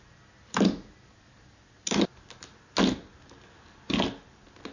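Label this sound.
slime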